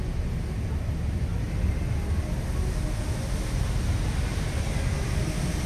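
Steady low rumble of a river tour boat underway, its engine noise mixed with wind on the microphone, with no breaks or changes.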